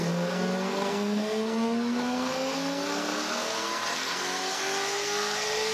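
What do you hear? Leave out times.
Supercharged Corvette Z06 V8 with a belt-driven A&A V3 T-trim centrifugal supercharger at 8 psi, making a full-throttle dyno pull.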